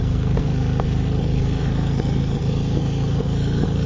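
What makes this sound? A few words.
motorcycle engine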